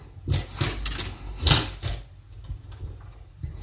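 Glitchy static crackle from a corrupted tape: a run of short, harsh bursts in the first two seconds, then fainter scattered clicks.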